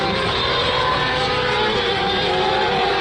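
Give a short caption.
Several racing sidecar outfits' engines running hard together, their pitches overlapping and rising and falling as the machines brake, shift and accelerate through the corner.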